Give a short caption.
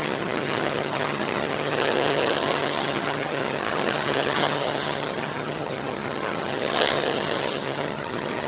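Strong wind buffeting the microphone over choppy waves washing and breaking against a concrete shoreline, a loud, steady rush.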